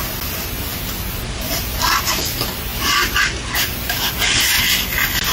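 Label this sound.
scissors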